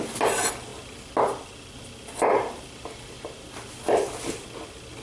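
Chef's knife chopping the tips off peeled garlic cloves on a wooden cutting board: four sharp knocks of the blade on the board at uneven intervals, with a few lighter taps between.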